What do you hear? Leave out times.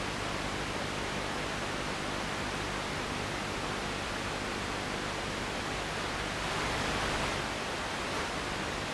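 Steady static hiss from a spy camera's audio feed, too fuzzy to carry any real sound.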